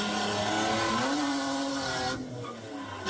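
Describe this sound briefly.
Drift car's engine held at high revs through a slide, over the hiss of sliding tyres.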